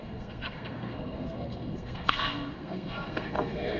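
A single sharp smack of a pitched baseball about two seconds in, with a brief ring after it, over crowd murmur and scattered voices.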